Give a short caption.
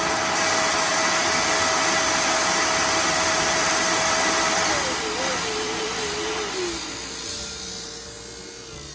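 Parkside PTSG 140 C2 bench disc sander running while a small piece is sanded against the disc.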